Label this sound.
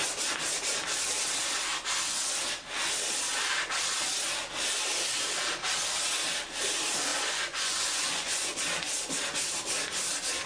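sandpaper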